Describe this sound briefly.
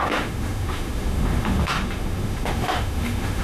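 Cardboard tablet box and its inner tray being handled during unboxing: a handful of light knocks and clicks.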